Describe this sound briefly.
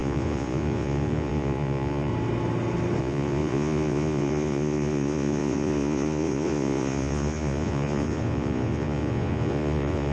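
Triumph Tiger Explorer XRx motorcycle riding at a steady pace, its three-cylinder engine droning low under heavy wind and road noise.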